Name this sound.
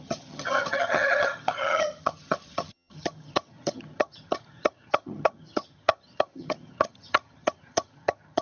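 mortar and pestle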